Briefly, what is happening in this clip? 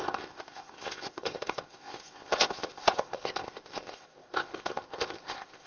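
Quick, irregular patter of small clicks and rattles from an underbody cover panel and its screws being worked loose by hand.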